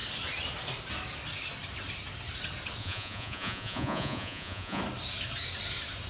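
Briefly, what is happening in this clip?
Caged lovebirds chirping.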